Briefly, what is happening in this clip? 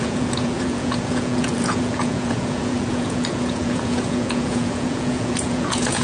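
Close-miked biting and chewing of a homemade chocolate-and-raisin cookie.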